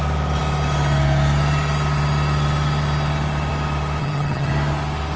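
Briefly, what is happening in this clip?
Diesel engine of a Dynapac double-drum asphalt roller running steadily with a low drone as it works back and forth over fresh asphalt.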